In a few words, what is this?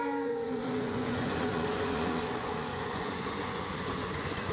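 train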